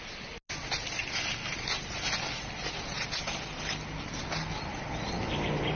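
Light rustling and crackling of grass and low plants underfoot as someone walks through undergrowth, with scattered sharp snaps. The sound cuts out completely for an instant shortly before the rustling begins.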